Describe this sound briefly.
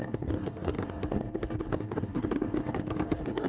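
Rapid barrage of aerial firework shells bursting in the sky, a dense run of booms and crackling with no gaps between them.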